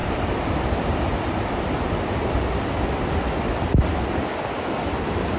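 San Antonio Falls: a steady, even rush of falling water, with one brief low thump about three and a half seconds in.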